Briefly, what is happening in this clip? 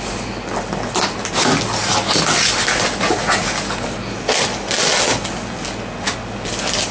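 A cardboard shipping box being opened by hand: irregular short scrapes, rustles and knocks of cardboard flaps and packaging.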